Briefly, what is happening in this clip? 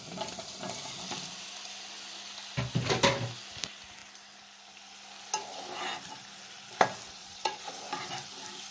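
Wooden spoon stirring and scraping in a non-stick pot of onions frying in oil, with a light sizzle and frequent sharp knocks of the spoon against the pot.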